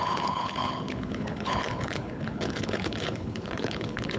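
A small plastic ingredient sachet crinkling and crackling as it is handled and opened, with irregular small clicks.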